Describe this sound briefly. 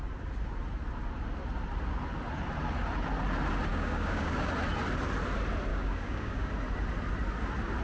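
City street traffic noise along a busy boulevard: a steady rumble of passing cars, swelling and fading as vehicles go by.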